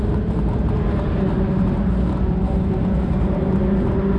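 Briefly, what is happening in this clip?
Race car engines idling while stopped in line: a steady, loud low rumble.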